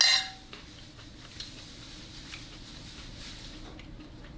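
A metal fork clinks down onto a plate once with a brief ring, then faint crunching of someone chewing salad close to the microphone over a low steady hum.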